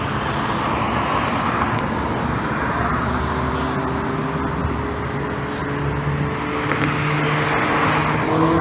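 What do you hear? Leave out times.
Road traffic.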